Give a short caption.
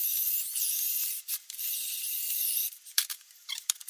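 Scraping, rasping strokes of hand work on a workpiece at a workbench, in stretches broken by a few sharp knocks.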